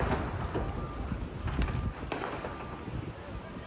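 Outdoor street sound from a phone filming a fire: distant people's voices over a low rumble, with two sharp cracks about two seconds in, half a second apart.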